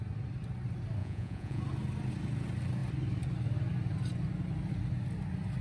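An engine running steadily with a low, even hum that swells slightly about two seconds in.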